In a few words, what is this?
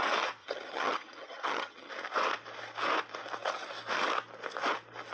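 ice chewing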